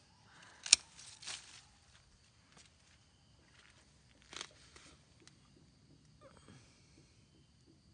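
A single sharp snip of hand pruning shears cutting back an overgrown shoot on a fig tree, about half a second in, followed by a couple of fainter clicks.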